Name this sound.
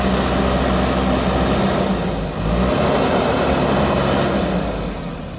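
backhoe loader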